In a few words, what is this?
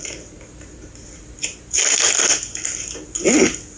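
chip bag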